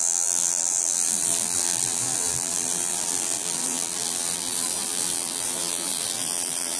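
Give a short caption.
Muddy flash-flood water rushing down a wadi and pouring over a stone weir, a steady roar of water.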